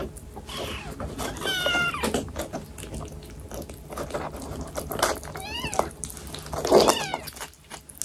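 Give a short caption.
Young kittens giving faint, high little mews several times while they eat, with soft smacking and chewing of wet food.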